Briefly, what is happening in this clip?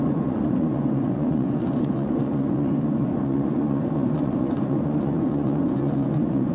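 Steady, even cabin drone of a Boeing 767-300's jet engines and the airflow over the airframe in flight, heard from inside the cabin over the wing.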